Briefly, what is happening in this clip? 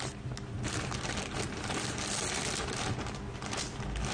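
Thin plastic pouch crinkling as it is handled.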